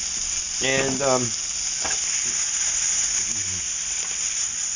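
Linguiça sausage, green peppers and onion sizzling in butter in a hot skillet: a steady frying hiss.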